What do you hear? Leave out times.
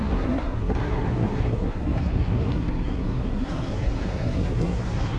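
Wind rushing over the microphone of a camera riding along on a mountain bike at speed: a loud, steady noise with a few faint knocks from the bike on the trail.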